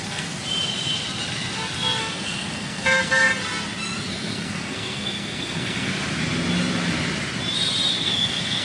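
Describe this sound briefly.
Street traffic noise with vehicle horns honking.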